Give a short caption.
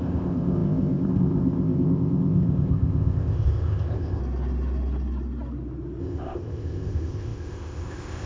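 Roush-supercharged Ford 5.0 Coyote V8 idling with a steady drone.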